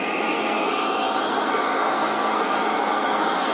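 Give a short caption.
Radio-controlled model Caterpillar bulldozer and six-wheel truck working through mud: a steady engine-like drone, with a motor whine that falls and rises again a few times as they pull.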